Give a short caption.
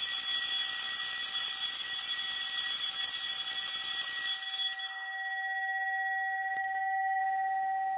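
Electric fire alarm bell starting suddenly and ringing continuously, its hammer rapidly striking the metal gong in a bright, loud metallic clatter-ring.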